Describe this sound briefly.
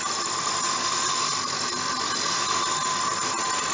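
Pillar drill running a small cutter against the dogs of a gearbox gear to back-cut them, a steady high-pitched whine.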